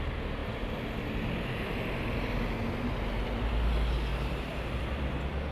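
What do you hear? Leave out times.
Street traffic: diesel city buses and cars driving past, a steady low engine and road noise that swells several times as vehicles pass close.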